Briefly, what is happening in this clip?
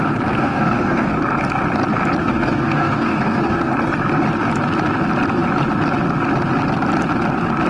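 Steady rushing noise on a bike-mounted action camera while a mountain bike rides a dirt heath trail: wind on the microphone mixed with tyre rumble and light rattling of the mount.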